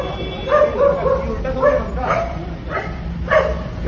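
A dog barking in short, high yelps, about six times.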